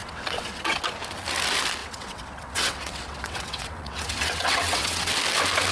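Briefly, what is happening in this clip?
Plastic bag rustling and crinkling as broken sealed lead-acid battery debris (lead fragments and bits of plastic casing) is gathered by hand and dropped in, in irregular bursts with a few sharp clicks and clatters.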